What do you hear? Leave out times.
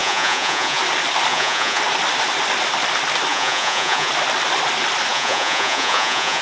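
A forest stream flowing: a steady, unbroken sound of running water.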